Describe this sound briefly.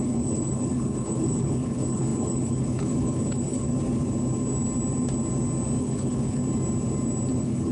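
Pratt & Whitney JT8D-219 turbofan of an MD-88 running steadily at low power, heard inside the cabin beside the tail-mounted engine: a dense low rumble with a thin, steady high whine.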